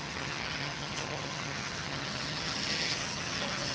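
Steady vehicle engine and traffic noise with no distinct events, heard as a car is driven slowly aboard an enclosed car carrier.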